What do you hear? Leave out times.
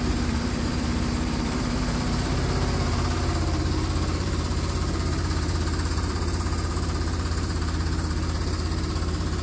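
The engine of a 1975 International dump truck runs steadily at idle on its newly fitted Holley Sniper throttle-body fuel injection.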